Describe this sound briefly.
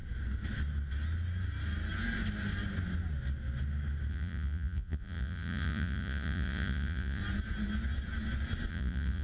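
1992 Polaris Indy Lite 340 snowmobile's two-stroke engine running under way, its pitch rising and falling repeatedly with the throttle.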